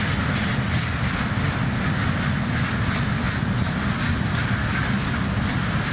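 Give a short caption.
Freight wagons loaded with ballast rolling past, their wheels clattering steadily over the rail joints, slowly growing louder.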